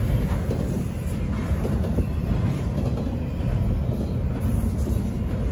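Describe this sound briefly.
Double-stack intermodal freight train rolling past, its steel wheels clicking over the rail joints in a regular rhythm above a steady rumble.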